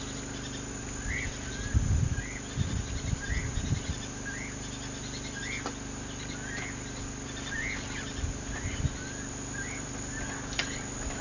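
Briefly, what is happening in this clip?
Bush ambience: insects shrilling steadily.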